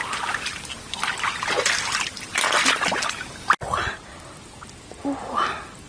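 Hands splashing and swishing through shallow muddy water while feeling for and picking up snails, irregular sloshing with one sharper splash about two seconds in.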